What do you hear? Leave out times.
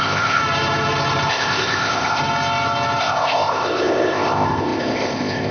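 Bessemer & Lake Erie diesel freight locomotive sounding its air horn for a grade crossing in the standard pattern: long, long, short, long. After the last blast the lead locomotives pass close by, their diesel engines running and wheels rolling over the rails.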